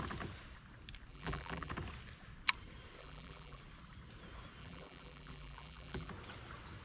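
Knocks and low rumble from a fishing kayak on the water, with one sharp click a little under two and a half seconds in.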